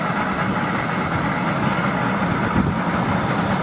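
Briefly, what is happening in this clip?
Case IH Axial Flow 5140 combine harvesting an oilseed crop: its diesel engine and threshing machinery run steadily, growing louder as it comes closer.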